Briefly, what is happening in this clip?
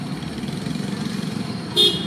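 Steady low rumble like distant vehicle traffic.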